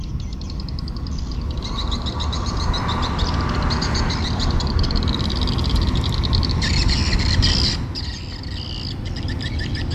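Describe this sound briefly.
Frogs and birds calling in a chorus of fast trilling pulses, over a steady low rumble.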